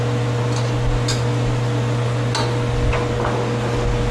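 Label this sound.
kitchen utensils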